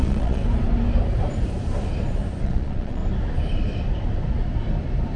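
TTC Line 2 subway train running: a steady, loud low rumble of wheels on rail and running gear.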